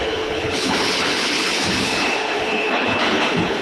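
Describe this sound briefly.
Car-workshop noise.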